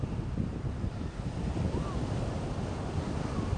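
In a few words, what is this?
ocean surf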